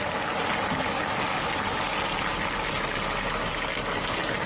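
Hot water poured into a hot wok of rice over lamb fat and carrots, bubbling and crackling steadily as it meets the hot pan: the dish turning from frying to boiling.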